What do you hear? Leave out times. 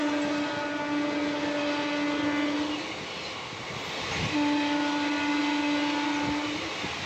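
Indian Railways WAP-4 electric locomotive sounding its horn in five long blasts as it approaches and runs through the station at speed. The rumble of the train swells as it arrives.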